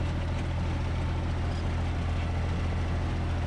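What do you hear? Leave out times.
UTB 445 tractor's diesel engine running steadily at a constant speed with a deep hum, heard from inside the cab.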